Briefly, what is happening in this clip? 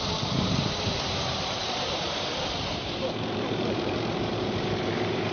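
Fishing boat's engine running as the boat moves off across the harbour, with a steady rushing of water and some voices.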